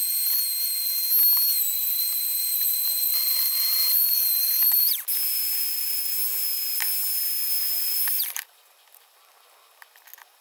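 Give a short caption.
Dremel rotary tool with a grinding stone running in a steady high-pitched whine as it grinds at the edge of a metal car horn housing.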